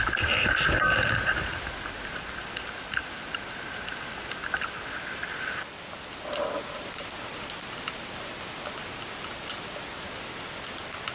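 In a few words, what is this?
underwater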